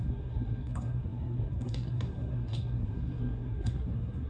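Ice cream eaten with a metal spoon from a cup: scattered soft clicks and wet mouth sounds, about seven in all, over a steady low hum.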